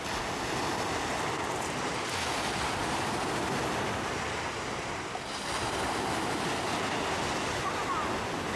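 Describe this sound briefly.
Small sea waves breaking and washing up a gravelly beach.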